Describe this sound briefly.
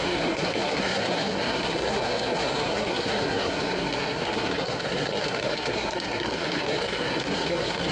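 Motorcycle riding at road speed, heard from a camera mounted on the bike: a steady rush of wind noise over the running Buell 1125R's V-twin engine, whose pitch shifts a few times as the rider works the throttle through the bends.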